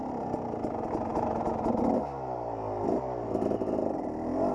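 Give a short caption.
KTM 300 XC-W two-stroke dirt bike engine revving up and down under load as it climbs a steep, rocky trail.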